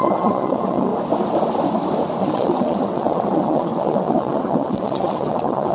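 Underwater ocean ambience: a steady low rushing, gurgling wash of water, with a short high held tone at the very start.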